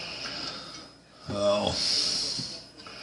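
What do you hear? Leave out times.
Knife cutting potatoes into wedges on a plastic cutting board.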